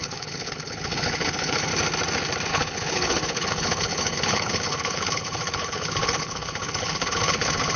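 Wilesco toy steam engine running fast under steam, its exhaust beating in a rapid, even rhythm over a steady hiss.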